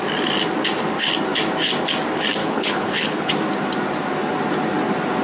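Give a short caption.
Stainless-steel thumb-push pepper grinder being pumped with the thumb.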